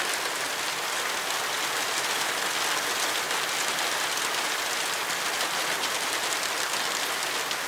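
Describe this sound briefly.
Heavy tropical rain falling in a steady, even downpour, with no breaks or let-up.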